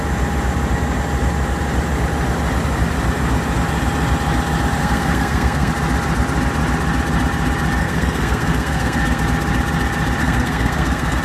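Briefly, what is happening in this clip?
RGE-20 diesel-electric locomotive idling close by: a loud, steady, heavy diesel rumble.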